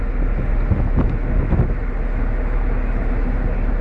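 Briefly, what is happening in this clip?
Wind buffeting the microphone on the deck of a cargo ship under way, over the steady running of the ship's engine and the rush of the bow wave along the hull.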